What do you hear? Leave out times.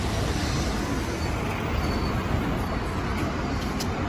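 City street traffic noise: a steady low rumble of car engines and tyres.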